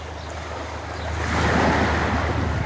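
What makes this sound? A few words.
sea waves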